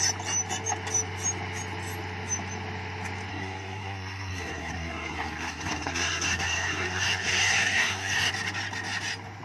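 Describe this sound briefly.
Diesel engine of a heavy earthmoving machine working under varying load. Its low drone steps up and down in pitch several times, with rattling and scraping over it.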